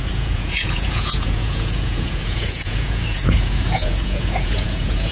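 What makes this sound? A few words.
dry leaf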